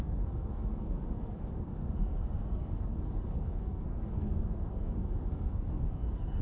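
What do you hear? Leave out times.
Steady low rumble of a car's road and engine noise, heard from inside the cabin while driving at a cruising speed.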